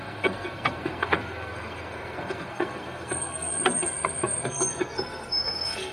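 A new steel brake drum being slid over the rear brake shoes of a 2009 Chevy Silverado and turned by hand, giving a run of short metallic clicks and knocks. The shoes are set a little too tight, so the drum catches as it goes on. Under it runs a steady low hum from a running vehicle.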